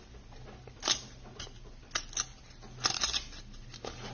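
Paper trading cards being handled: a few crisp swishes and snaps as cards are slid and pulled off a stack, the loudest cluster about three seconds in.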